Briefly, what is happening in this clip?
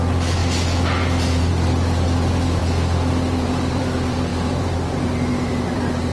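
Heavy road vehicle's engine running close by: a loud, steady low hum.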